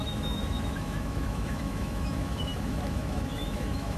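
Fishing boat's machinery running steadily. It makes a constant low rumble with a faint, steady whine above it.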